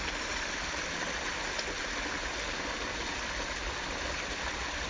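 Steady rushing of flowing water, an even hiss with a low rumble underneath.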